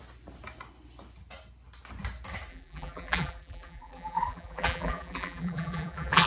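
Two 4-ton steel hydraulic floor jacks being let down, their lift arms lowering with a run of metallic clicks, clanks and short squeaks. The loudest clank comes about six seconds in.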